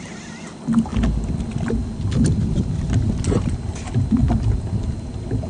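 Wind buffeting the microphone and small waves slapping the hull of a drifting jet ski, a low uneven rumble that picks up about a second in, with irregular knocks and thumps throughout.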